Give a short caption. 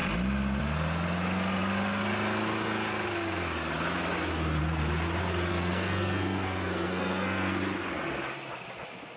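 Toyota Land Cruiser BJ73's four-cylinder diesel engine revving hard under load as the truck claws its way up out of a mud pit.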